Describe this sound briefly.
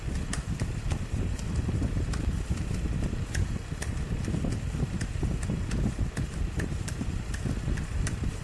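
Steady low rumbling noise with frequent short crackling clicks, resembling a distant engine or the low drone described as the 'hum'.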